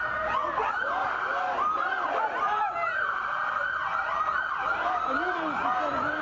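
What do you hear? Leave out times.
Police car sirens yelping, with fast overlapping up-and-down pitch sweeps that keep going without a break.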